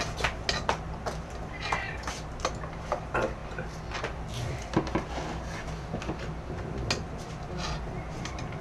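Someone eating: a run of irregular soft clicks and smacks, several a second.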